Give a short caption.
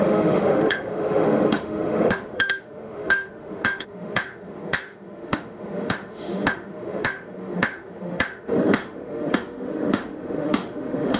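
Hand hammer striking hot spring steel on an anvil, each blow ringing off the anvil, over the steady roar of a propane forge.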